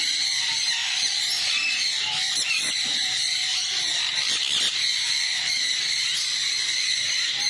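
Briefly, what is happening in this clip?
A steady, dense, high-pitched chorus of calling animals that never lets up.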